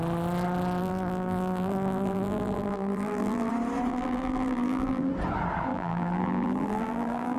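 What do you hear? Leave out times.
Nissan 350Z drift car's engine revving hard during a tandem drift, heard from inside the cabin, with the tyres squealing and skidding. The revs climb and fall again and again, dropping deeply several times as the car changes direction.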